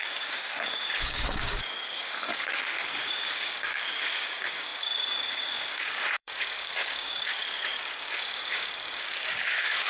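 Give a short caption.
Outdoor trail-camera sound.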